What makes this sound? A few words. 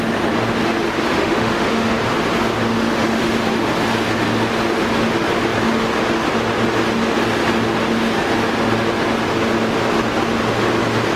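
subway train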